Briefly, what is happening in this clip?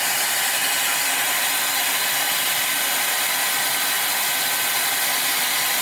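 Dremel rotary tool running steadily, its small bit grinding into the epoxy resin of a Dallas SmartWatch DS1216 module to cut through the battery strap inside.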